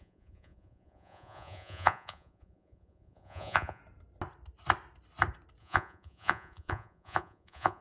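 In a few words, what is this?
knife chopping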